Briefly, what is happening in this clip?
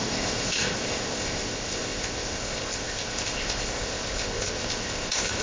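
Moong dal pakoras deep-frying in hot oil in a steel kadhai, a steady sizzle.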